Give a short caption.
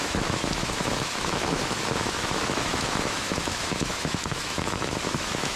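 Heavy monsoon rain falling steadily: a dense, even hiss with many separate close drop hits.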